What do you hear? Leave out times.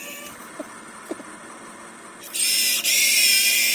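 Small electric motors and gears of a radio-controlled toy excavator whining as it swings its upper body.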